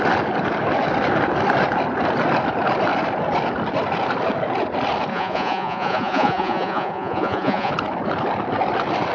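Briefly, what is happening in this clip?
Storm wind buffeting the camera's microphone, with rain pelting it in many small taps.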